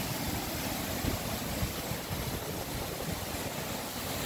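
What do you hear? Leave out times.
Steady rushing noise of a tall waterfall pouring onto the rocks at its base, with the creek running below.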